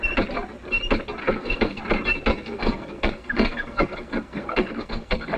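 Hand water pump being worked hard: the handle and rod clank several times a second, with short high squeaks in the first half, and no water comes. The pump has stood unused for four years, which the family gives as the reason it won't draw.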